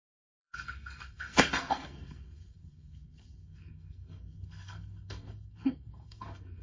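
After about a second of dead silence, rustling and handling noise of a fabric sleep-headphone headband being pulled on over the head, over a low hum. A sharp knock about a second in is the loudest sound, and there is a smaller knock near the end.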